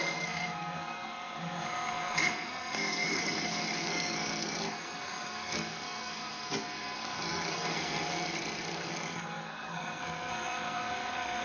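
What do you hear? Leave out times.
STYLECNC STL3080 mini CNC wood lathe running and turning a wooden blank.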